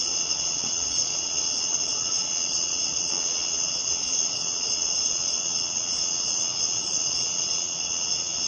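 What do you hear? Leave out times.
A steady night chorus of crickets and other insects, several high-pitched trills overlapping without a break.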